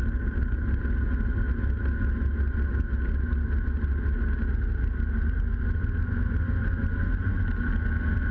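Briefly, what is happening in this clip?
Snowmobile engine running at a steady cruising speed, heard close-up from a camera mounted on the machine, over a heavy low rumble.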